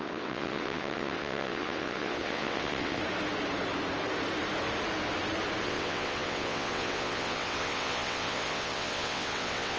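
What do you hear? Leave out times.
Supercharged engines of modified pulling tractors running loud.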